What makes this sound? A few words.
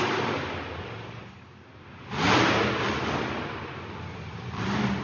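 monster truck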